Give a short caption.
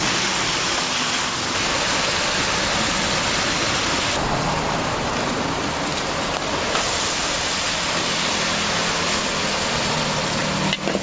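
Food stir-frying in a large steel wok: a steady sizzle.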